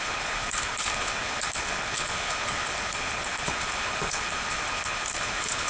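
Small, irregular metallic clicks of pliers pinching and flattening the sharp cut end of braided picture-hanging wire against its coil.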